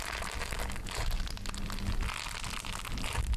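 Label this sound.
slime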